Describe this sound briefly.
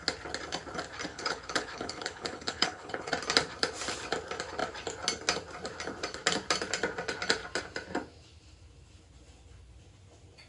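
Metal teaspoon clinking and scraping rapidly against a ceramic cup, stirring instant coffee into hot frothed milk.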